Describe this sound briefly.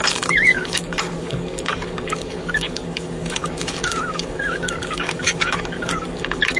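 Scattered light clicks, taps and rattles of small fittings and panels being handled while a toy kitchen is put together.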